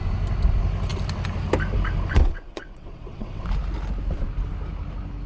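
Low, steady rumble of a pickup truck's engine heard inside the cab. A single sharp, loud thud comes nearly two and a half seconds in, and after it the sound drops to a quieter, thinner background.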